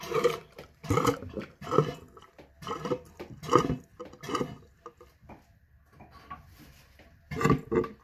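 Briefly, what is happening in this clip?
Hand pump sucking water out of a toilet bowl through a hose.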